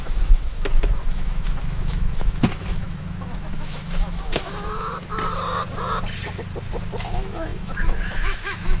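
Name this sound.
chicken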